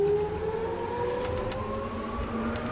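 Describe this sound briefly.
Tokyu 8500 series electric train pulling away: the traction motors' loud whine climbs steadily in pitch as it accelerates, several tones rising together over the rumble of the car.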